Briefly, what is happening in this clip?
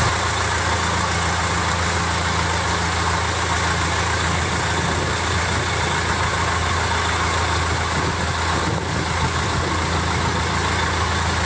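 Long-tail boat engine running at a steady speed, a constant low drone, with wind and water noise around it.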